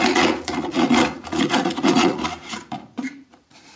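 A hand-held saw blade cutting through the side of a plastic engine-oil jug, with rasping back-and-forth strokes about two to three a second that stop a little after three seconds in.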